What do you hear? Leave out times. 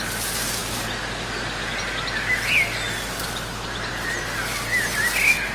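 Beavers squeaking.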